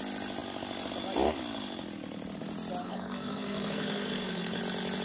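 Stihl MS-210 two-stroke chainsaw running steadily off the wood, with one brief rev about one and a half seconds in.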